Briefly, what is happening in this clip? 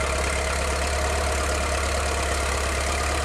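Caterpillar D4C crawler dozer's diesel engine idling steadily, its low note shifting slightly now and then.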